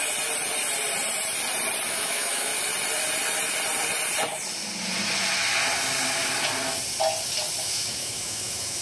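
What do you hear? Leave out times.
Plasma torch on a CNC tube cutting machine hissing steadily as it cuts rectangular steel tube.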